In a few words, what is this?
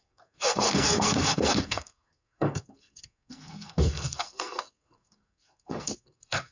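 balloon pump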